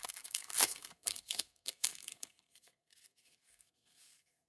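Plastic-foil trading-card pack wrapper being torn open and crinkled: a quick run of crackling rips in the first two seconds, loudest just under a second in, then only faint rustling.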